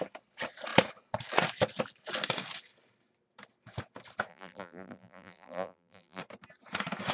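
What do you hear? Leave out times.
Trading card box and packs being opened by hand: packaging and pack wrappers tearing and crinkling, with cards handled. The sound comes in irregular clusters of ripping and rustling.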